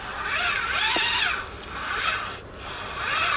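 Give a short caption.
Spinning reel being cranked in four short spells, its gear whir rising and falling in pitch with the speed of each run of turns, as a hooked fish is reeled in on a feeder rod.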